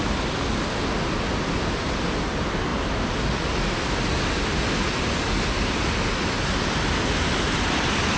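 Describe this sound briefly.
Steady rushing of the Big Almaty River's water flowing fast down its concrete channel and over small weir drops.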